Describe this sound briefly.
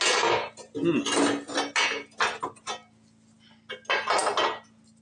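Homemade hydraulic press brake bending a 6 mm steel flat bar.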